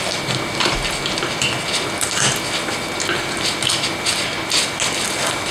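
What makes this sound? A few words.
knife cutting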